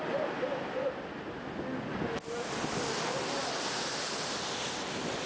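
Seawater surging and foaming across a ship's deck in heavy seas: a steady, loud rushing of surf and spray. A brighter hiss of spray and wind grows louder about two and a half seconds in.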